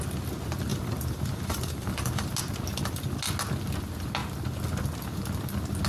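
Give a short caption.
Open wood fire crackling under a pot, with scattered sharp pops.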